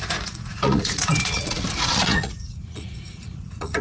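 A wrench clinking and knocking against metal while an air line fitting is loosened on a truck's air dryer: three sharp clanks, about one, one and a half, and two seconds in, over a low steady hum.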